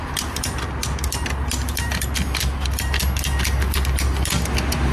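Hand-held ratcheting PVC pipe cutter clicking as it is squeezed shut on white PVC pipe, about four sharp clicks a second, with a louder click about four and a half seconds in before the clicking stops.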